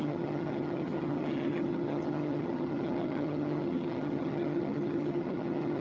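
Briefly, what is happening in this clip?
Steady in-flight cabin drone of a Boeing 737-800, heard from a window seat beside the wing: the CFM56 turbofan and the rush of airflow blend into an even, low hum that holds constant without change.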